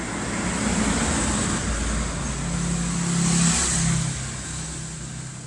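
A passing motor vehicle's engine, swelling up over a few seconds and then fading away.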